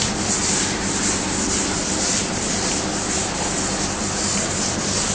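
A chalkboard eraser rubbing back and forth across a chalkboard, wiping off chalk writing: a steady rubbing noise that cuts off abruptly at the very end.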